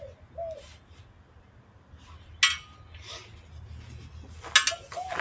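Small metal parts clinking: one sharp ringing clink about three seconds in and a short clatter of clinks near five seconds. A dove coos softly in short repeated notes at the start and again near the end.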